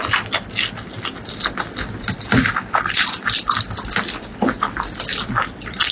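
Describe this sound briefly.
Close-miked eating sounds of a person biting and chewing dumplings: a steady stream of small wet mouth clicks and smacks at an irregular pace.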